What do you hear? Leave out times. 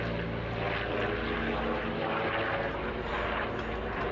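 A twin-engine propeller firefighting plane, laden with scooped water, passes low overhead with its engines straining, a steady loud drone.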